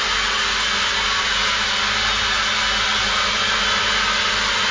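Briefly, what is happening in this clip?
E88 Pro mini quadcopter's four small motors and propellers whirring steadily while it hovers and drifts a little above the floor, with a high whine over an even rushing noise.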